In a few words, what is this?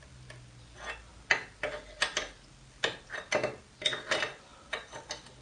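metal clinks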